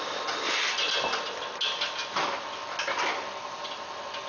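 Automated mini drill rig running its homing sequence before drilling: a faint steady hum with scattered sharp clicks and knocks.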